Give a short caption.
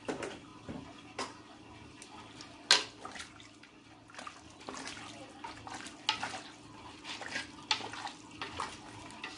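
A metal utensil clinking and scraping against a metal pot as meat pieces in broth are stirred, with some sloshing of liquid. The knocks come at irregular intervals.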